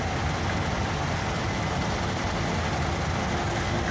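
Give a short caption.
Farm machinery running in a field.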